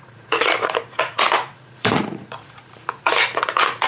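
Plastic stamping supplies being handled: a Stampin' Pad ink pad case is shut and set down with the clear acrylic stamp block on a wooden tabletop. The result is clusters of sharp plastic clacks and knocks about once a second.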